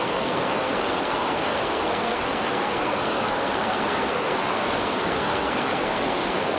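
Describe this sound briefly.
A passenger train running, heard from on board.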